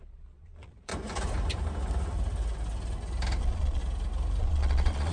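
The 2.25-litre four-cylinder petrol engine of a Land Rover Series 2 is started. The starter turns it over for about a second, then the engine catches and runs steadily. It starts cleanly.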